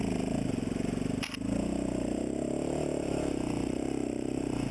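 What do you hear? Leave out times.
Dirt bike engine being ridden up a rutted trail, its pitch and loudness rising and falling with the throttle.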